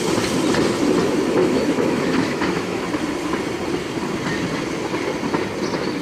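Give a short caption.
Small motorised rail trolley passing on the track, its motor running and its wheels clattering over the rail joints.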